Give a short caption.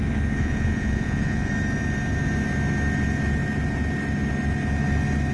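Helicopter in flight heard from on board: a steady engine whine over the low, rapid beat of the rotor.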